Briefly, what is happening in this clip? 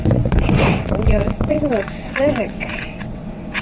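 A hollow-frame plastic 3x3 puzzle cube being turned by hand: quick runs of plastic clicks and rattles as its layers are twisted.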